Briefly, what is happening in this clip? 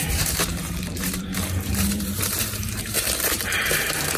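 Clear plastic film crinkling and crackling in irregular small crackles as it is handled and peeled off a hard back protector.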